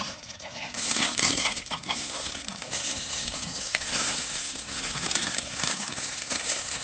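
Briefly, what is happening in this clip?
Domestic goose honking repeatedly, mixed with rustling and scraping from soil, plastic pots and plant bags being handled.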